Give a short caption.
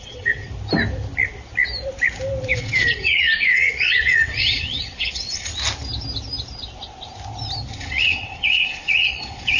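Several birds chirping and singing: repeated short whistled calls and chirps.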